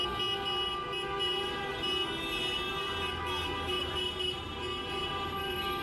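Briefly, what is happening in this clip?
Many car horns sounding at once in heavy street traffic, overlapping and held without a break: celebratory honking after a Russian victory.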